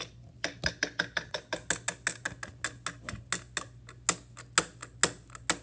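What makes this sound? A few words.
plastic toy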